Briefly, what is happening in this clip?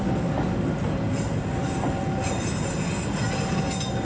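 Diesel-hauled passenger train of K3 Premium economy coaches passing close by.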